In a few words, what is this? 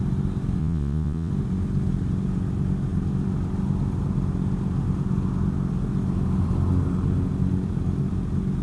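motorcycle engine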